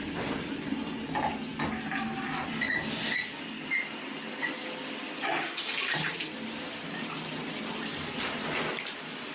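Shower water running in a steady spray, with a few scattered knocks and clatters.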